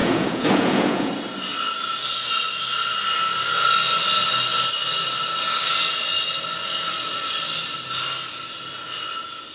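The last strokes of a marching snare-drum ensemble ring out in the first second or so. Then comes steady audience applause, which fades near the end.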